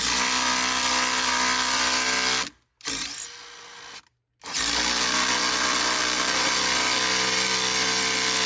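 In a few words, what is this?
impact driver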